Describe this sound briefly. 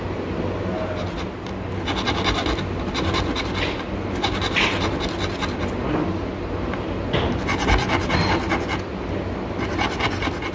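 Steel tool scraping the tapered wooden end of a Japanese chisel handle in three bursts of rapid strokes, shaving it down to seat the steel hoop.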